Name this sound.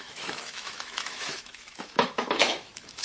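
handling noise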